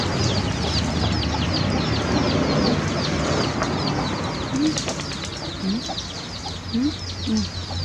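Chickens: a fast, continuous run of high peeps, with a few short low clucks in the second half.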